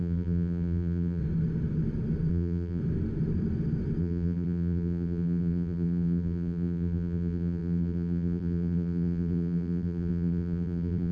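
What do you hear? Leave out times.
HK-36 motor glider's engine and propeller running at a steady power setting, heard inside the cockpit as an even drone with a constant pitch that does not change.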